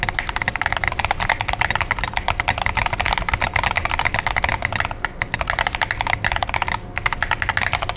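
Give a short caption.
Steady two-handed typing on a mechanical keyboard fitted with lubed, filmed Boba U4t tactile switches, SA-profile keycaps and a POM plate. A dense run of key clacks is broken by a few short pauses.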